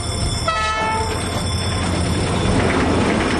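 Train at a level crossing: a short horn blast about half a second in, over a steady low rumble that swells toward the end as the train approaches.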